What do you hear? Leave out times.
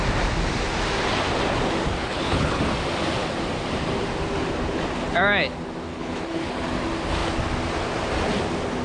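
Sea surf breaking and churning against rocks below, a steady rushing wash, with wind buffeting the microphone.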